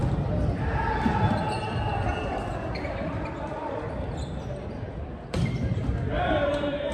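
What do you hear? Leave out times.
Indoor volleyball rally in a gym hall: sharp smacks of hands on the ball.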